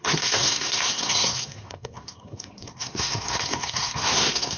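A hand rubbing a self-adhesive vinyl floor tile down against the floor, a scratchy rubbing noise in several strokes, the loudest a little before the end, pressing the tile so that its adhesive grips.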